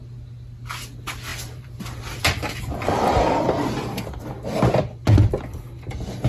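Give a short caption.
Plastic box fan being handled and turned around on a plastic storage tote.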